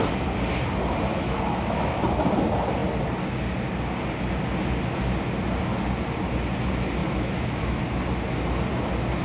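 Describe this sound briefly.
MTR Tung Chung line A-train electric multiple unit running along the line, heard from inside the carriage: a steady low rumble with constant wheel and track noise.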